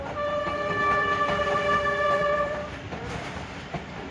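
A locomotive horn sounds one long steady blast of about two and a half seconds, over the continuous rumble and clatter of the coach wheels on the rails.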